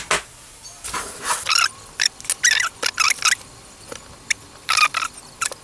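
Irregular short clicks and rubbing of small handling noises as the conductive rubber stylus tip on a Rotring 800+ mechanical pencil is pulled off and another fitted.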